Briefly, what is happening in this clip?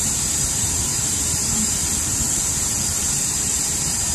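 Gas-fired smelting furnace burner running steadily with a low rumble.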